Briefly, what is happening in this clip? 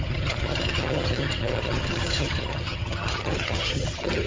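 Bicycle riding downhill on a dirt forest trail: tyres crunching over dirt and dry leaves, with frequent rattling clicks and knocks from the bike over bumps. Wind buffets the microphone with a steady low rumble.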